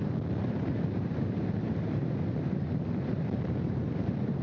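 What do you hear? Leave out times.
Honda VFR750 motorcycle cruising at a steady speed, its V4 engine running under a loud, unbroken rush of wind on the microphone.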